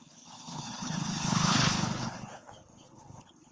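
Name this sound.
motorcycle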